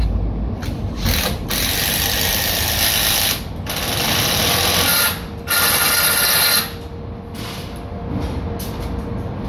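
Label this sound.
power drill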